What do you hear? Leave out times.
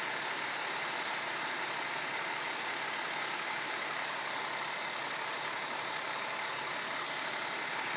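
Fire truck diesel engines running steadily at the scene, a constant unbroken engine noise.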